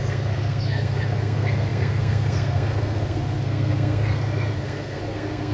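A steady low engine hum with scattered short bird chirps and whistles above it.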